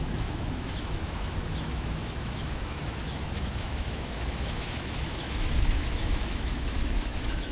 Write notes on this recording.
Das dumpfe Hintergrundgeräusch der vielbefahrenen Pfingstweidstrasse kämpft gegen die Windgeräusche, die durch die farbigen Bänder der Installation von Potrc / Pfannes / Hartenberg streichen: Poesie gegen Alltag. In der Brachenlandschaft haben sich aber auch andere niedergelassen: Spatzen, Krähen, Singvögel. Marjetica Potrc/Eva Pfannes, Sylvain Hartenberg (Ooze) (The Public Space Society, 2012)